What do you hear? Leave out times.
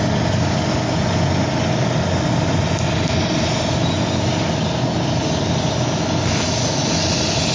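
Steady machine hum with a constant mid-pitched tone.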